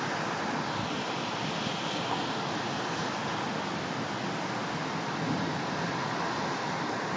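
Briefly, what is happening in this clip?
Steady city traffic noise, an even rush with no distinct events standing out.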